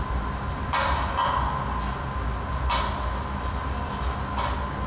Rijeka, Spirit, Field Recording Session
world listening day
July 2010